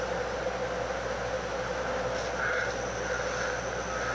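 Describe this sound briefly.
Insects calling steadily outdoors: a constant, high-pitched drone.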